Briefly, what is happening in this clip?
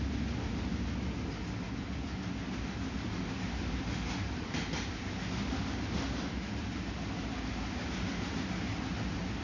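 Twin WDM3D diesel locomotives chugging hard, their engine note echoing in a rail tunnel, over a steady clatter of train wheels on the rails.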